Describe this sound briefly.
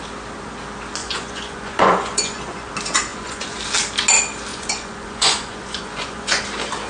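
Metal chopsticks and spoons clinking and tapping against ceramic bowls and plates during a meal: scattered, irregular clinks, some ringing briefly, over a faint steady hum.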